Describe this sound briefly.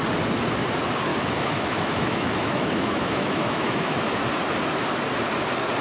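River rapids and small waterfalls rushing over rock.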